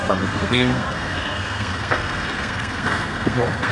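Street traffic noise running steadily, with short bits of people's voices nearby in the first second and again near the end.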